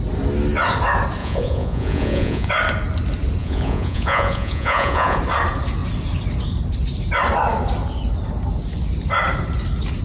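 One-month-old puppy giving short, high yapping barks, about eight single yaps spaced irregularly with pauses of a second or more between them.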